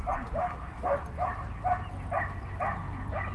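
A dog yipping over and over, about three short yips a second, each rising in pitch.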